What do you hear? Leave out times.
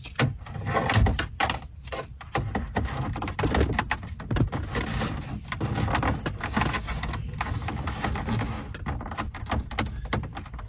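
Irregular clicks, taps and rustling of hands pressing thin EL wire into the gaps of a car's plastic dashboard trim.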